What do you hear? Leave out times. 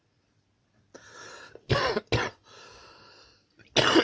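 A person close to the microphone coughing.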